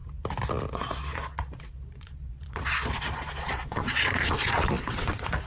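A large hardcover picture-book page being handled and turned: paper rustling and scraping, loudest about four seconds in.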